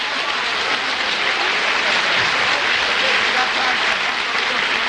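Studio audience applauding steadily, with voices talking over it.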